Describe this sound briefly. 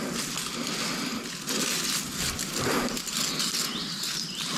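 Rustling and crackling of tall weeds against clothing and gear as a person moves among dense stems, with several sharp snaps.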